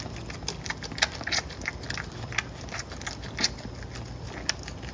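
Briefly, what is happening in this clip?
Maltese mother dog licking and nuzzling her newborn puppy.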